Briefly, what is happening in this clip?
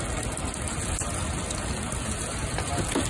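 Muscovy ducks pecking superworms off gravelly ground: scattered sharp taps over a faint crackly background.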